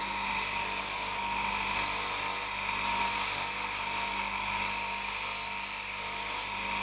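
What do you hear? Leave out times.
Bench grinder running, its spinning wheel grinding against a thin piece of a rusty old iron pocket knife.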